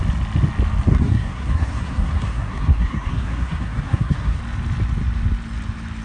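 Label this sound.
tractor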